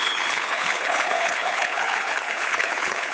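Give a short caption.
A large audience applauding steadily, a dense, continuous sound of many hands clapping.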